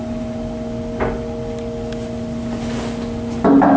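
A steady electrical hum made of a few fixed tones, with a faint knock about a second in, then a sudden loud noise near the end.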